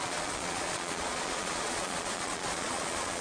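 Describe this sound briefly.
A river flowing fast: a loud, steady rush of water.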